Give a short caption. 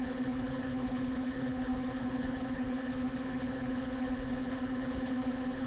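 Blade 350 QX quadcopter's electric motors and propellers buzzing steadily, heard from a camera mounted on the craft.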